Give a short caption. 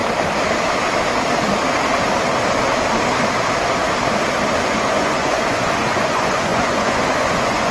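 Shallow waterfall water rushing over rock and around bare feet.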